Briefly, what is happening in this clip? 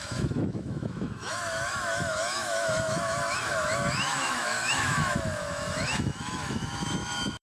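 Wind buffeting the microphone, with the faint whine of a Multiplex FunCub's electric motor and propeller.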